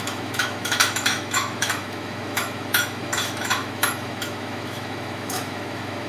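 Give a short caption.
A spoon clicking and scraping against a glass bowl and a stainless steel pan as ketchup is scraped into a tomato sauce and stirred in.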